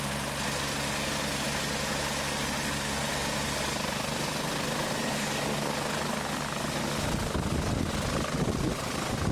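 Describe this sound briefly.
Rescue helicopter's turbine and rotors running on the pad with a steady hum.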